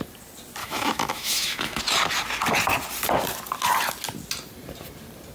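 A page of a picture book being turned by hand: paper rustling and sliding for about four seconds, with several sharp crackles, the loudest about three seconds in.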